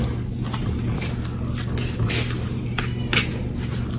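Close-up eating sounds of spaghetti and fried fish: chewing and forks clicking against paper plates, a handful of short clicks spread through, over a steady low hum.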